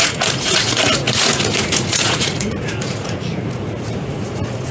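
Foil trading-card pack wrapper crinkling and crumpling in the hands for about the first two and a half seconds, then it drops to quiet handling.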